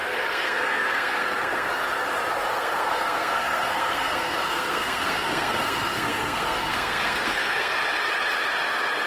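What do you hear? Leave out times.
Container train's flat wagons rolling past close by: a loud, steady rumble of wheels on rail with high wavering squeals from the wheels.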